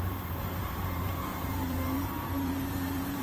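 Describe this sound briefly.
Huina remote-control excavator working, with a steady low engine-like drone.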